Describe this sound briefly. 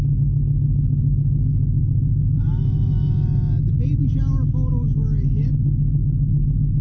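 Steady low rumble of road and engine noise inside the cabin of a moving Honda Civic, with a voice heard in a few short phrases over it.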